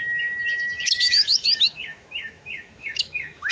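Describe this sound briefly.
Oriental magpie-robin singing in bursts of varied phrases: quick runs of sharp repeated notes and scratchy, busy passages.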